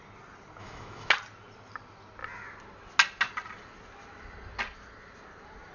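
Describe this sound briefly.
A silambam stick knocking sharply on a concrete floor as it is swung and planted: about five short knocks at irregular intervals.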